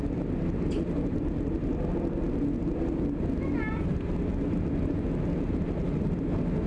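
VT98 Uerdingen railbus running steadily under way, heard on board: a continuous diesel drone and the rumble of the wheels on the track. A brief voice-like sound comes about three and a half seconds in.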